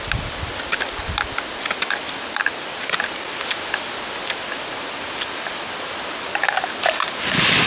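Knife blade whittling a wooden stake: irregular sharp clicks as the blade bites and snaps off shavings, the loudest about six and a half seconds in, over a faint steady chirring of crickets. A brief rustle near the end.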